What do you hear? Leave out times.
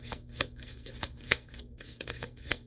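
A deck of large tarot cards being shuffled by hand, overhand.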